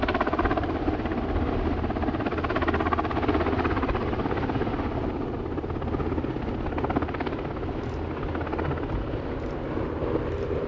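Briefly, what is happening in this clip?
NH90 twin-engine military helicopter flying overhead, its rotor and engine sound steady.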